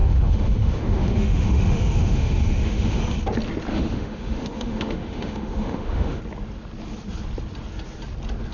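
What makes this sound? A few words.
bicycle hub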